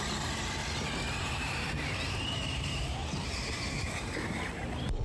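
Electric radio-controlled off-road cars running, their motors giving a high whine that rises and falls in pitch as the throttle changes. About five seconds in the sound changes abruptly, with a few low thumps.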